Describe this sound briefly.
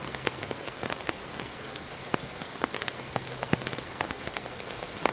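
Rain falling, with many irregular sharp drop hits close by, over the steady rush of a flood-swollen river.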